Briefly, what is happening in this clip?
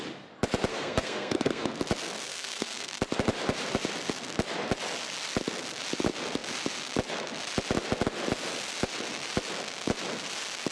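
Professional fireworks display: aerial shells bursting in a rapid, continuous string of bangs.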